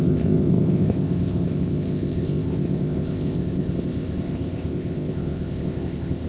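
A motor running steadily, a low even hum that does not change, with a few faint short high chirps over it.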